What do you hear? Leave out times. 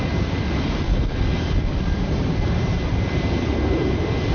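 Jet airliner noise running steadily at close range, a dense rumble with a constant high-pitched turbine whine.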